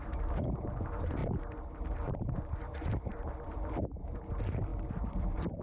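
Dishwasher wash cycle heard from inside the tub: water jets spraying and splashing over the dishes and the camera, surging about once a second, over a steady hum.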